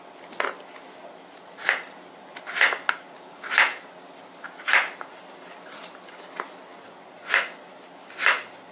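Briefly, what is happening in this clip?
Kitchen knife cutting raw potato into sticks on a plastic cutting board.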